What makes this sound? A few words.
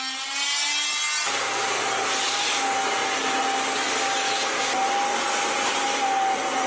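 shop vacuum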